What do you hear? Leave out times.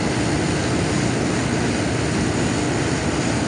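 Heavy machinery running steadily and loudly with a constant low hum.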